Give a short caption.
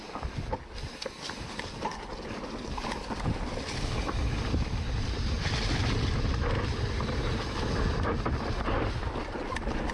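Wind rushing over an action camera's microphone during a mountain-bike ride, with scattered knocks and rattles from the bike over rough ground.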